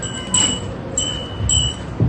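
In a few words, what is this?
metal bowl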